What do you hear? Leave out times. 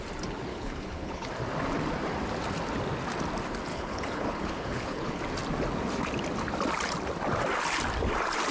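Sea water washing and lapping against shore rocks, with scuffing footsteps and gear and clothing scraping on rock and rubbing close to the microphone.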